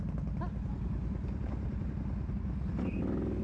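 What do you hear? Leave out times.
Big-bore ATV engine running steadily off-road, its firing pulses coming thick and fast.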